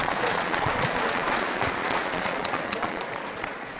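A large crowd applauding, a dense patter of many hands clapping that slowly dies away near the end.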